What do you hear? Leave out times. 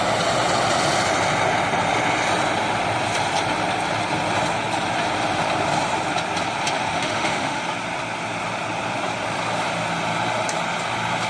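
Sonalika tractor's diesel engine running steadily under load while driving a super seeder, its rotor churning dry soil.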